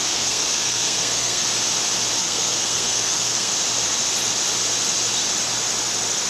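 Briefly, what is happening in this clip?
Steady, high-pitched chorus of insects, an unbroken summer hum with no clear pulse.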